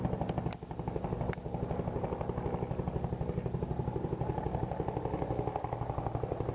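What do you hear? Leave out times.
Bell UH-1 Iroquois helicopter in flight, its two-bladed main rotor beating in a rapid, even pulse under the steady turbine sound.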